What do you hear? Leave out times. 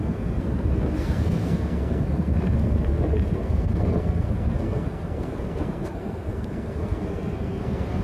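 Mercedes city bus running along a street, heard from inside the cabin.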